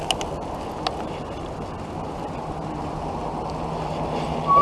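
Electric bicycle riding along a paved path: steady rolling and wind noise with a low steady hum, a few sharp clicks in the first second, and a short high steady tone just before the end.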